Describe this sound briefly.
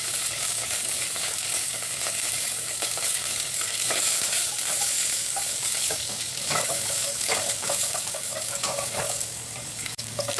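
Sliced onion and garlic cloves frying in hot oil in a stainless steel pot.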